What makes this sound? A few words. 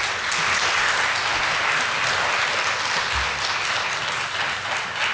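applause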